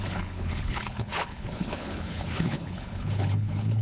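Clicks and knocks of an old vehicle's driver door being opened and someone climbing into the seat, over a steady low hum that grows a little louder near the end.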